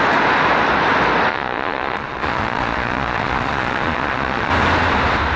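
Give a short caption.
Steady traffic noise of a busy road.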